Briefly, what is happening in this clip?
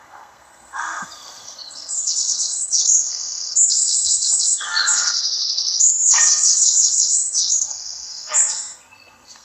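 Woodland birds singing.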